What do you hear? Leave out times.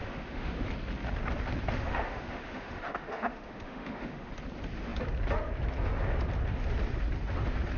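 Wind buffeting the microphone of a mountain bike rider in motion, over the rush and crunch of tyres on a dry dirt trail.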